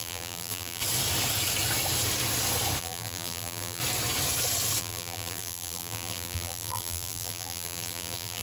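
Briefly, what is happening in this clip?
Kitchen faucet running a steady stream onto a whole raw octopus in a plastic colander in a stainless steel sink, the water splashing as hands rub and rinse it.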